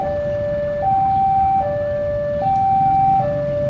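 Railway level-crossing warning alarm sounding a two-tone hi-lo pattern, a higher and a lower tone alternating about every 0.8 s, which signals that a train is approaching the crossing.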